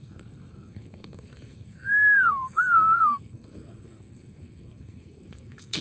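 Watercock calling: a fast run of short, evenly spaced notes, about six a second, starting near the end. Earlier, about one and a half seconds in, a clear whistle slides down, then wavers for about a second and a half.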